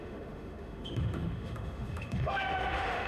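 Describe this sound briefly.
Table tennis ball in play.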